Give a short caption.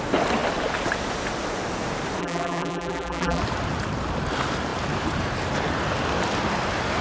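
Choppy sea waves washing and lapping around a wader standing in the water, with gusts of wind on the microphone.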